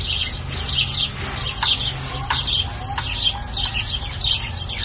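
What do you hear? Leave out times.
Field recording of birds chirping, played through a Bastl Thyme tape-delay effect: many quick high chirps over a steady low rumble.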